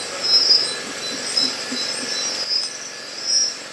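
Crickets chirping: repeated high pulses, roughly one a second, over a faint steady high insect drone.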